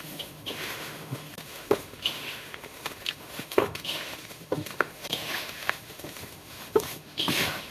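Hands kneading a wet mix of mud and wheat straw in a pan: faint, irregular squelches and rustles, slightly louder near the end.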